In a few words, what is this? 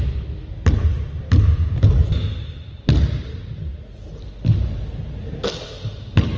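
basketball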